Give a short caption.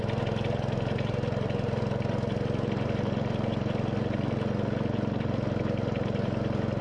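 Small petrol engine of a miniature railway locomotive running steadily under way, an unbroken engine drone with no change in pitch.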